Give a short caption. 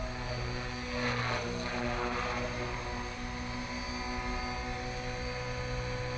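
Align T-Rex 450 Pro electric RC helicopter in flight: its motor and 325 mm carbon-fibre rotor blades make a steady whine.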